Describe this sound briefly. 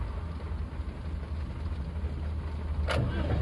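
Low steady cabin hum.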